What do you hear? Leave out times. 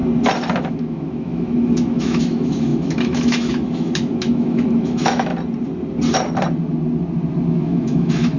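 Steady machine hum in a workshop.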